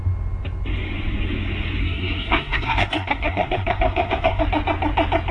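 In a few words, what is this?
pufferfish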